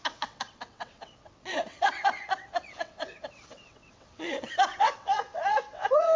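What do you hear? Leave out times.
Men laughing hard in fits of quick repeated bursts.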